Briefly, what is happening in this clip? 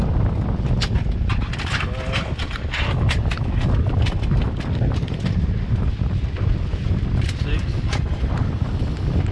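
Wind buffeting the microphone in a steady low rumble, with many short knocks and slaps scattered through it as catfish are dropped from the live well onto the boat's floor and flop about.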